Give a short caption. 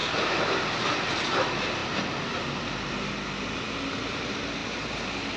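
Road traffic passing close by: the engines and tyres of Toyota HiAce minibuses and other vehicles.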